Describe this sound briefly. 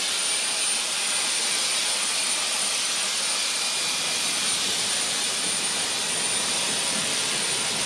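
Jet aircraft turbine whine on an airport apron: a steady hiss with a high, even tone.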